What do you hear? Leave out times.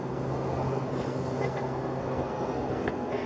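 Steady low drone of an airliner's cabin heard from inside the aircraft lavatory, with scattered small clicks over it. A baby's faint laughs and babbling come and go.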